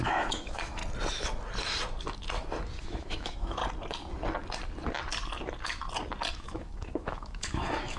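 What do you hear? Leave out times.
Close-up mouth sounds of someone eating steamed abalone topped with minced garlic: biting and chewing, with an irregular run of sharp smacks and clicks.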